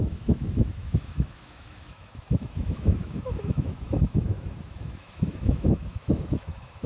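Wind buffeting the microphone in irregular low rumbling gusts, strongest in the first half-second and again near the end.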